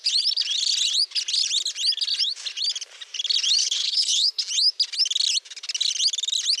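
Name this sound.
bird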